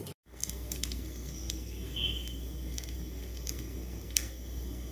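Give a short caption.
Soft handling of a piping bag as thick custard is squeezed into glass tumblers: a few faint ticks over a steady low hum.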